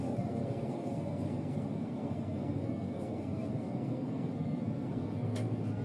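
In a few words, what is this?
bus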